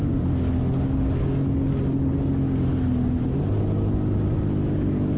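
Jet ski engine running steadily under way, its pitch shifting slightly about three and a half seconds in.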